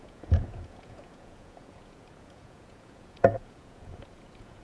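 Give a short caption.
Muffled underwater handling sounds of a Cressi speargun as a speared mullet is worked on its shaft: small clicks.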